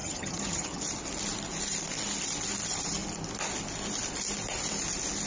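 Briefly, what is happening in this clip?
Scattered light clicks and rustling over a steady high-pitched hiss.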